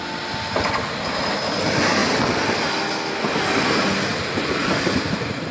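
Taiwan Railway Chu-Kuang express coaches rolling past close by, their steel wheels clattering and clicking on the rails. A brief high squeal comes from the wheels about three and a half seconds in.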